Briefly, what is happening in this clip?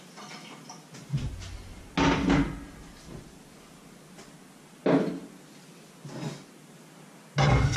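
Kitchen handling sounds.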